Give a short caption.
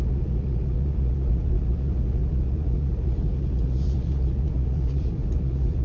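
Cummins 6.7-litre inline-six turbo diesel running at idle in gear with the exhaust brake engaged for warm-up, the variable-geometry turbo's vanes nearly closed; a steady low engine drone heard from inside the cab.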